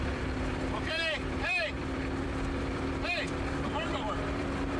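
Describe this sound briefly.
Engine noise during a tow-start of a Ford truck with water in its fuel: a loud, continuous low drone of vehicle engines under way.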